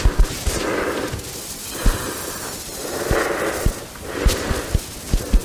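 Scattered computer mouse clicks, a handful of short sharp ones spread through the pause, with soft breathing close to the microphone.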